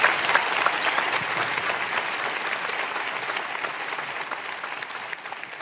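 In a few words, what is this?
applause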